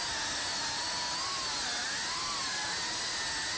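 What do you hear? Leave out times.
A 3.5-inch cinewhoop FPV drone's brushless motors and propellers, whining loudly and steadily, the pitch wavering up and down as the throttle changes.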